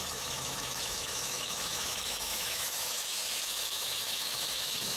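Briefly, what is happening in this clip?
Whole pomfret fish sizzling as they fry in hot oil in a pot, with a wooden spatula moving them.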